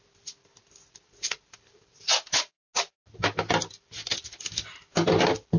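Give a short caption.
Wide clear packing tape being pulled off its roll in short, loud rips.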